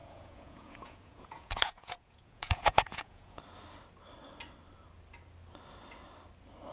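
Sharp clicks and knocks from hands handling small parts: a pair about one and a half seconds in and a quick run of three or four a second later. Between them there is faint rustling of wires being handled.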